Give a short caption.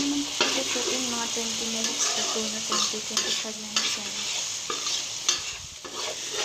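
Curry paste of curry powder, garlic and oil sizzling steadily in a stainless steel pan as a metal spoon stirs and scrapes it around. The paste is being fried until the oil separates out.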